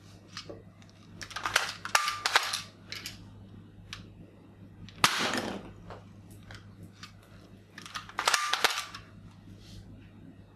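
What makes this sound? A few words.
toy gun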